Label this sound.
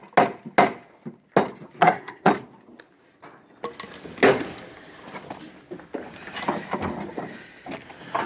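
hammer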